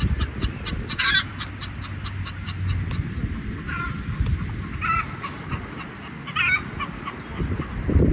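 Domestic fowl calling in a village meadow: several short calls a second or two apart, over a faint quick ticking and a low rumble that grows louder near the end.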